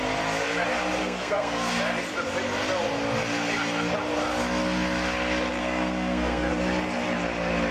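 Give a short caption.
Burnout car's blown V8 held at high revs.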